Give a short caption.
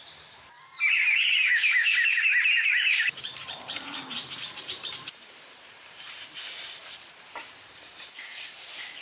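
Birds calling in woodland.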